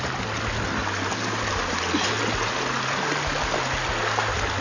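Small rocky creek rushing and splashing over stone ledges in a steady stream.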